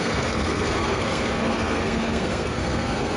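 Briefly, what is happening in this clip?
John Deere S770 combine harvesting wheat, its engine and threshing machinery running with a heavy, steady rumble.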